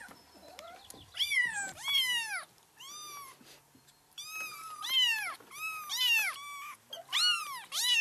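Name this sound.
kitten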